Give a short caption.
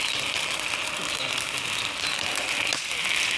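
Kitchen knife cutting through crisp grilled pork ribs on leaves over a wooden stump: a series of sharp crunching clicks and knocks.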